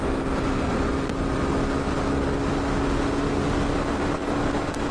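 Honda CB300R's single-cylinder engine running at high, steady revs at speed, its note held level, under a heavy rumble of wind buffeting the microphone.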